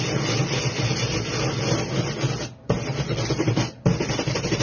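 A small scrub brush scrubbing back and forth over a foil transfer sheet, a steady scratchy rubbing that breaks off briefly about three seconds and four seconds in. The foil is being burnished down onto foil adhesive so that it transfers.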